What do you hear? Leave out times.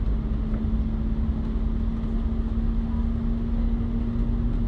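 Inside an ADL Enviro500 MMC double-decker bus on the move: its Cummins L9 Euro 6 diesel and ZF Ecolife automatic gearbox run under a steady drone over road rumble.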